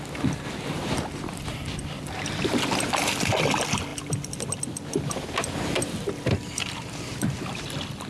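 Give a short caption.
Small-boat sounds on the water: a steady low hum with light water noise around the hull, and scattered small knocks and clicks from handling on the boat deck.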